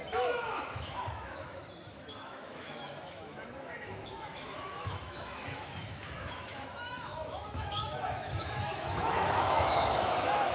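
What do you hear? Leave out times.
Basketball dribbling on a hardwood gym floor under steady crowd chatter in a large echoing gym.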